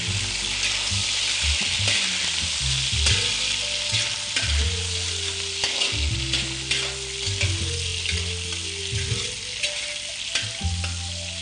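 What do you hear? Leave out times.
Raw tiger prawns sizzling in hot oil in a copper pan, the sizzle starting sharply as they go in and running on while they are stirred with a slotted metal spatula, with light scrapes and taps of the spatula on the pan.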